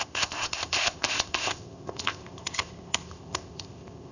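A fast series of sharp clicks from a DeWalt cordless drill/driver working a screw into a metal floodlight mounting bracket, dense for the first couple of seconds and then thinning out to a few scattered clicks.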